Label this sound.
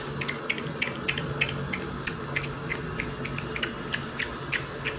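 kitten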